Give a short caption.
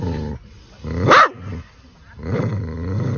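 A dog barking and growling at a hooded cobra in about five separate outbursts.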